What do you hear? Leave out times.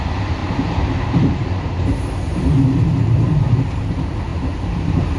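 Ride noise inside a moving ONCF passenger train carriage: a steady low rumble of wheels on rail and the running carriage.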